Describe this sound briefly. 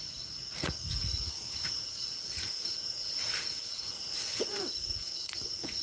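Crickets trilling steadily, a continuous high-pitched hum, with a few sharp clicks and knocks scattered through.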